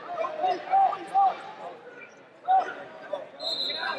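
Short shouted calls from voices in a large wrestling arena, in bursts of a few syllables, over steady hall background noise; a brief high tone sounds near the end.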